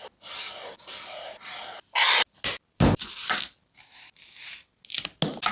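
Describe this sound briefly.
Close-up cooking sounds: a spatula and spoons clicking and scraping against a glass bowl, a plate and a frying pan in many short sharp strokes.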